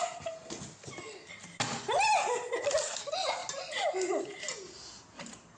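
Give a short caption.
Women and a girl laughing, with bursts of lively voices between the laughs.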